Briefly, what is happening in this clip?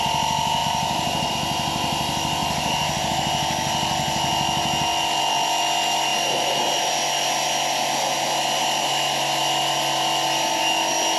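Small pressure washer running with a steady whine, its spray hissing against a mower deck.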